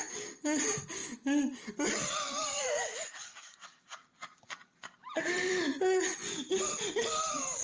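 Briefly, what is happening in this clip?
Hearty laughter in several bursts, with short pauses between them.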